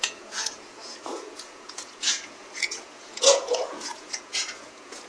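A small child chewing a crunchy snack close to the microphone: a run of short, crisp crunches and mouth clicks, loudest about three and a half seconds in.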